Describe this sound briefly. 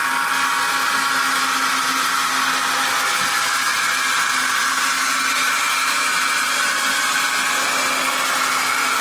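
HO scale model trains running: a steady whir of the locomotive motors and wheels rolling on the track, with a whine that wavers slightly in pitch.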